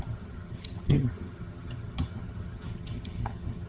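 Computer mouse clicking a handful of times at irregular intervals over a low steady hum.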